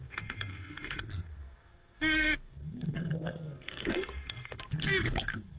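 Muffled sound from an underwater camera on a fishing line being hauled up: a low rumble with sharp clicks and knocks. A short high squeal comes about two seconds in, and a cluster of clatter follows near the end.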